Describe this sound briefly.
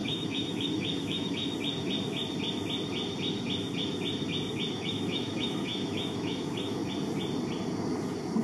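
Insects chirping: a steady high buzz.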